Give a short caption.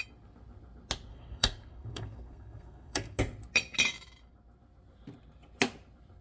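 A utensil clinking and knocking against a dish, in scattered sharp strikes.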